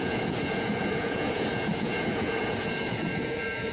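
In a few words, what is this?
level crossing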